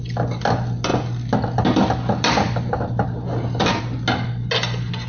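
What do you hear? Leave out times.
Metal spatula tapping and scraping in a frying pan while a pancake is checked: an irregular run of clinks and knocks.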